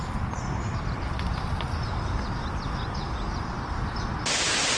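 Outdoor ambience: an uneven low rumble with faint, brief bird chirps. Near the end a loud hiss comes in for about half a second and cuts off sharply.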